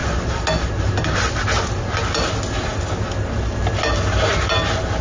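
Cooking in a pan: a light sizzle with a handful of sharp clinks and scrapes of a utensil against the pan, the loudest about four seconds in.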